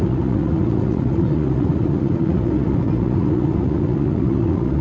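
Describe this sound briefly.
Steady jet engine and airflow noise heard inside the cabin of a Boeing 737-8 MAX in flight, a deep, even rumble with a faint steady hum over it.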